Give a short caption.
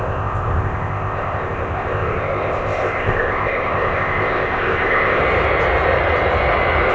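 Boeing 757's Rolls-Royce RB211 turbofans running at taxi power, a steady jet rumble.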